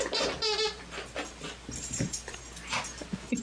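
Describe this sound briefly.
A miniature schnauzer chewing and pawing at a plush toy with a large circular squeaker inside, setting off repeated short squeaks.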